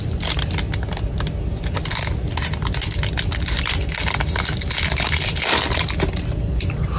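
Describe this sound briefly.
A foil trading-card pack (Panini Prizm basketball) torn open by hand.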